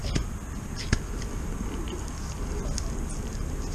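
Handling noise from a round neodymium fishing magnet with an eyebolt being turned over in latex-gloved hands: two sharp clicks in the first second or so, then a few faint ticks.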